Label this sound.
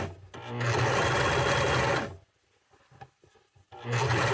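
sewing machine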